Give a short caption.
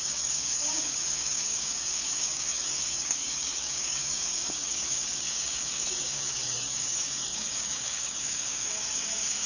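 Pork belly sizzling steadily on an electric grill, an even high-pitched hiss, broken by two short clicks.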